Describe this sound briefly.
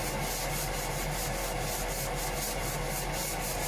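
Sandpaper rubbed by hand in quick back-and-forth strokes, coming in spells, over the engine-room bilge surface as it is prepared for topcoat. A steady machinery hum with a fixed tone runs underneath.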